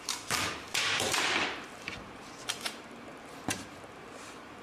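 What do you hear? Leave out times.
A round plywood template, taped to a round oak tabletop, being lifted off and handled on a wooden workbench.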